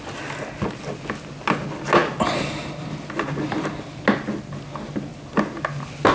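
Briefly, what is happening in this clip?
Plastic spatula scraping steamed leek rings out of a Thermomix Varoma steamer into the mixing bowl, with soft scrapes and a few light knocks of the spatula against the plastic.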